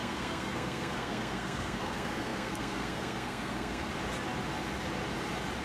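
Electric potter's wheel running with a steady, even hum and hiss while a rubber rib is worked over the wet clay cylinder; no separate strokes or knocks stand out.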